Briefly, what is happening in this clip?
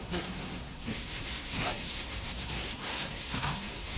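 Hand scrubbing and wiping the inside of a kitchen cabinet, with repeated rubbing strokes. A few light knocks come in among them.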